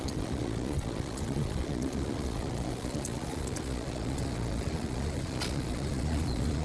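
Heavy rain falling steadily, with scattered sharp drop ticks close by over a low rumble.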